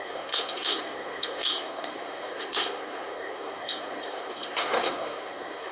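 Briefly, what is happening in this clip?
Scattered sharp clicks and taps with a few brief rustles, from yarn, needle and plastic bag parts being handled while the bag is sewn.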